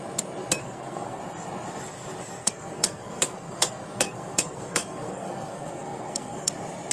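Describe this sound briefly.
Blacksmith's hammer striking steel tongs on an anvil while forging, in bursts of rapid blows with a short ring after each and pauses between bursts. A steady rushing noise runs underneath.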